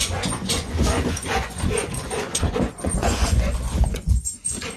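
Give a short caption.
Plastic layers of a Gigaminx (a 5x5 dodecahedron twisty puzzle) clicking and rattling as they are turned by hand.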